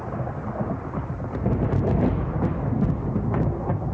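Thunderstorm sound: a long rumble of thunder over steady rain, swelling about halfway through, with a few sharp crackles.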